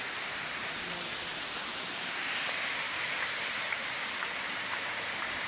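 Waterfall rushing with a steady roar of falling water. A few faint clicks come in the second half.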